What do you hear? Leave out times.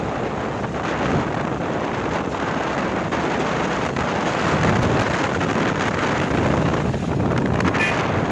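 Wind rushing and buffeting over the microphone of a camera moving at highway speed, mixed with steady road noise.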